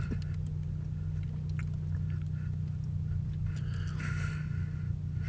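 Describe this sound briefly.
A man chewing a mouthful of a McDonald's breakfast burrito, with faint wet clicks over a steady low hum inside a car.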